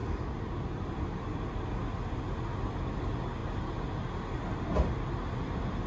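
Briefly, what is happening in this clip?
Steady running noise of a B5 passenger coach rolling along the track at speed, heard from inside the coach.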